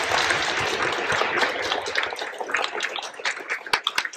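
Audience applauding, dense clapping that thins out to scattered claps near the end.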